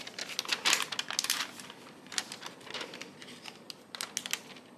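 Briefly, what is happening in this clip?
Crinkling and rustling of a diamond painting canvas and its plastic cover film handled by hand.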